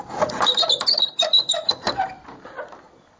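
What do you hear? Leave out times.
Wooden barn tack-room door being unlatched and pulled open: a rattle and clatter of the latch and boards.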